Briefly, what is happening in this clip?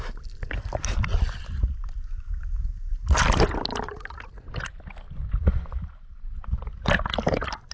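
Sea water sloshing and gurgling over a camera bobbing at the surface, dipping in and out of the water.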